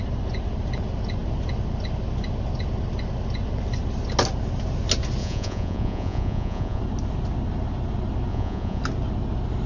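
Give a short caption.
Heavy-truck diesel engine idling steadily at low rpm, heard inside the cab. Its rpm does not rise for the requested parked regeneration, which is not starting.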